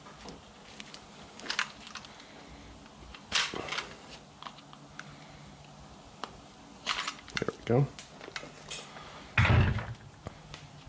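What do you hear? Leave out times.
Scattered small clicks and knocks of plastic and hardened rubber as an Echo CS-360T chainsaw's old fuel line and tank grommet are worked through the fuel-tank hole.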